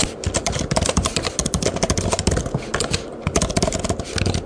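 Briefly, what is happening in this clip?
Typing on a computer keyboard: quick, irregular key clicks.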